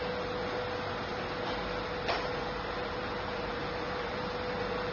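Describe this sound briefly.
Hook-type shot blasting machine running with a steady loud drone and a constant hum.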